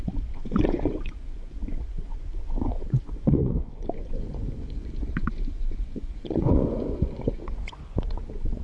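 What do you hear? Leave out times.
Muffled underwater sound picked up by a camera in its housing.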